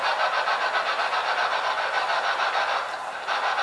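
A steady hiss of static, pulsing at about eight beats a second, briefly dropping away a little after three seconds in.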